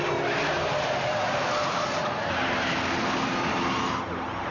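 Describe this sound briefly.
Police car sirens wailing over the engines of a heavy truck and cars at speed.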